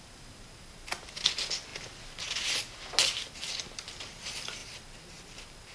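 Mostly near silence, with faint rustling and a few light clicks of paper word cards being handled between about a half and three seconds in.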